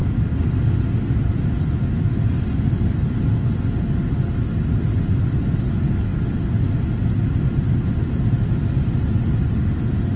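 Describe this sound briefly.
Cabin noise of a Boeing 787-10 climbing out after takeoff: a steady low rumble of jet engines and airflow.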